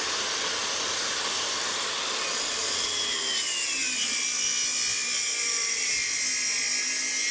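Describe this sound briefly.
A few knocks and clicks.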